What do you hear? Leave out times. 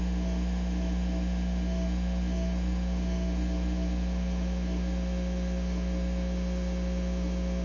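Steady electrical mains hum with a stack of higher overtones and a faint hiss, unchanging throughout.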